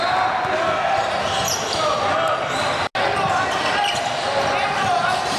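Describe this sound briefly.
Basketball game sound in a large gym: a ball bouncing on the hardwood court amid the voices of players and spectators, with a few short high squeaks and hall echo.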